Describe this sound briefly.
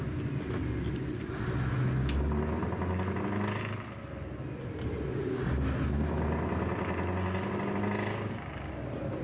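Scania 4-series V8 truck engine, very loud, heard from inside the cab while driving and accelerating.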